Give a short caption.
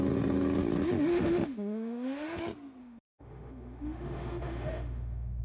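Drag racing cars' engines: one car running past loudly and fading off down the strip.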